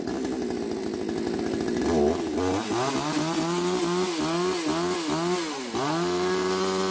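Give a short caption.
Small petrol engine of a tool running loud at high speed.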